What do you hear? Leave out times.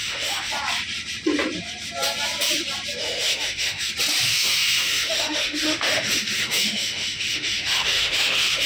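Continuous rapid rubbing and scraping, a dense stream of fine scratchy strokes like sanding.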